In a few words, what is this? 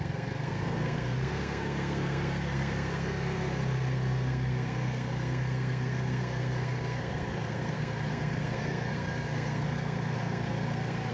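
motorcycle engine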